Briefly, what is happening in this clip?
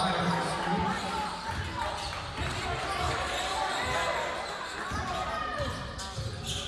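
A basketball bouncing on a hardwood gym floor during a game, under the steady chatter of spectators' voices echoing in a large gymnasium.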